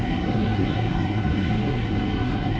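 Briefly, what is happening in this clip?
Boeing 777-300ER's GE90-115B engines at takeoff thrust heard from inside the cabin over the wing.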